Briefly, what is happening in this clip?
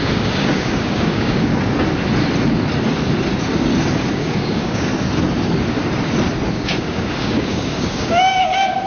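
Narrow-gauge steam train running, the carriages rattling and clicking over the rail joints. The steam locomotive kkStB U 298.102 sounds its whistle.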